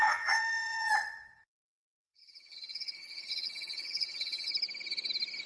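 A rooster crowing once, its long drawn-out final note fading about a second in. From about two seconds in comes a steady, high, rapid trilling.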